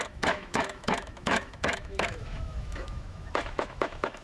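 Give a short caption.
A large knife chopping roasted beef on a wooden cutting board.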